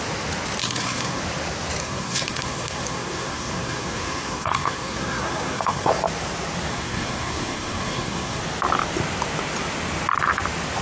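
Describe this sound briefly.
Raw chestnuts being picked up and set down in wooden bowls: a few scattered light knocks and clicks.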